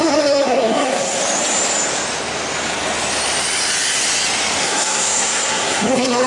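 1/8-scale radio-controlled truggies racing on a dirt track, their motors running hard. The motor noise is a steady wash with a couple of brief high whines that rise and fall as cars accelerate past.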